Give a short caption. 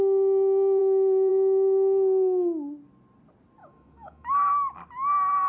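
Husky puppy howling.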